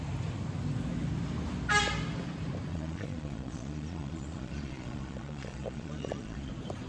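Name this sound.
vehicle horn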